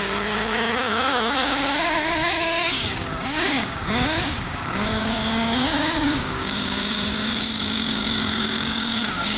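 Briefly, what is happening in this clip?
HPI Savage nitro RC truck's small two-stroke glow engine running under throttle.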